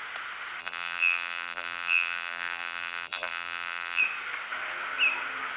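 A bird calling repeatedly: a short, high, slightly falling chirp about once a second. A single sharp click about three and a half seconds in, and a low hum comes in near the end.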